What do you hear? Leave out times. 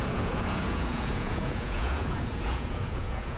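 Motorboat engine running steadily and loudly, with a deep rumble under a broad hiss.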